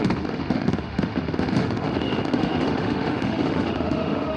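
Fireworks display: many aerial shells bursting at once, a dense continuous crackle over low thumps. A high, evenly pulsing beep joins in about halfway through.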